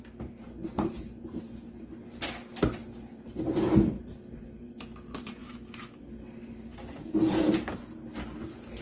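White plastic Mainstays three-tier cart being handled and shifted: light plastic clicks and knocks, with two louder scrapes of its plastic trays about three and a half and seven and a half seconds in.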